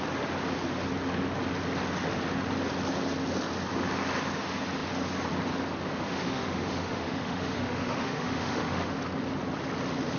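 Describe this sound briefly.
Steady low drone of the lake freighter CSL Assiniboine's engines as the bulk carrier passes close by, under the rush of its bow wash and choppy water, with wind buffeting the microphone.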